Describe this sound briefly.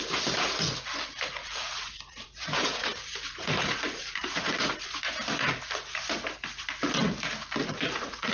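Chimney-sweeping rod and brush being worked up and down inside a chimney flue from the fireplace: repeated scraping and knocking, with twigs and debris dropping into the hearth.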